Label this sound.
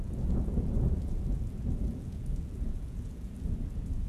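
thunderstorm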